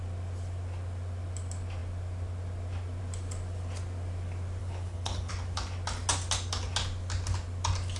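Typing on a computer keyboard: a few scattered clicks, then a quick run of keystrokes a little past the middle, and one louder keystroke near the end, over a faint steady low hum.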